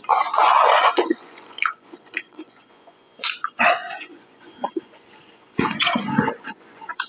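Close-up chewing of a fast-food meal, with wet mouth clicks, lip smacks and fingers being licked. Two longer, louder stretches of soft noise come near the start and about six seconds in.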